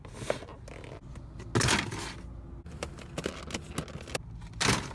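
A clear plastic clamshell takeout container being pressed shut and handled: crackling plastic with a run of clicks and scrapes, the loudest crunches about two seconds in and again near the end.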